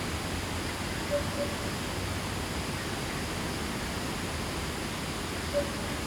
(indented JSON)
{
  "title": "TaoMi River, 埔里鎮桃米里 - Standing stream side",
  "date": "2015-08-11 18:02:00",
  "description": "Birds singing, Dogs barking, Brook, A small village in the evening\nZoom H2n MS+XY",
  "latitude": "23.94",
  "longitude": "120.93",
  "altitude": "473",
  "timezone": "Asia/Taipei"
}